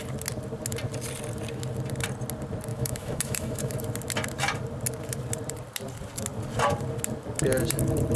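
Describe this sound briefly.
Wood stove being loaded: split logs knocking against the firebox as they are pushed in through the open door, with the fire crackling.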